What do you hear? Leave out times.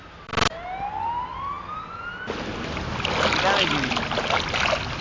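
An emergency-vehicle siren wails in slow rising and falling sweeps.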